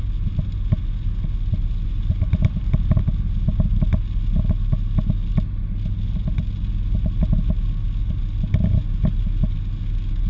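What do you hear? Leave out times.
Car driving on a wet motorway, heard from inside the cabin: a steady low road and engine rumble with frequent small knocks.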